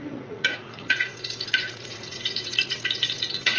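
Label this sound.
frying oil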